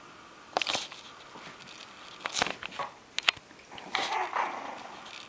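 Miniature pinscher puppies yapping while they play-fight. Several short, high yips and barks come in bursts, starting about half a second in.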